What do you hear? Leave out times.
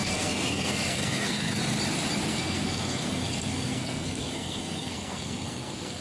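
A motor vehicle passing on the road.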